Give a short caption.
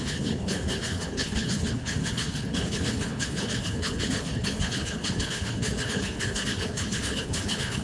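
Miniature ride-on railway train running along its track: a low steady rumble with a fast, even ticking.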